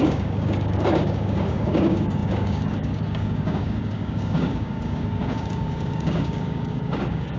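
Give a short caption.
KiHa 75 diesel railcar running at speed, heard from inside the lead car.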